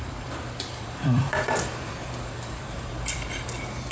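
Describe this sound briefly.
Small clicks and taps of pliers and craft wire being handled during wire wrapping.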